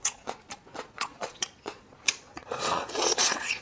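Close-miked wet chewing and lip-smacking clicks while eating braised bone marrow. About three seconds in comes a longer slurp as marrow is sucked from the hollow end of a bone.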